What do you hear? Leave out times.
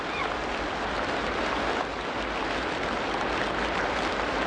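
Steady rain, an even hiss.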